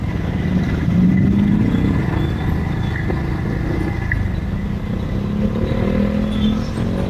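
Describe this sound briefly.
Motorcycle riding in traffic.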